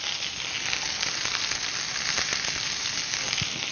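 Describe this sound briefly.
Pork sausages and sliced onion frying in oil in a pan.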